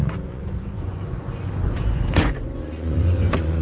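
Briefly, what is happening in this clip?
Motorcycle engine running steadily under way.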